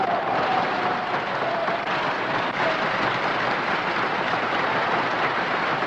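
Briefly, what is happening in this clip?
A concert-hall audience applauding loudly.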